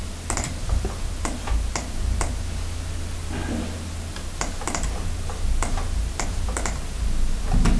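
Irregular clicks of a computer mouse and keyboard, roughly two a second, over a low steady hum.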